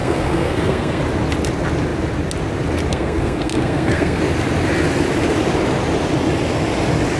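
Sea surf washing steadily on the shore, mixed with wind buffeting the microphone. A few faint sharp clicks come in the first half.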